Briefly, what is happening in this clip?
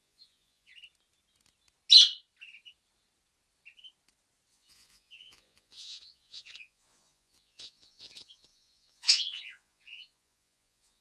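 Pet budgerigars chirping in short, scattered high calls, a few louder than the rest.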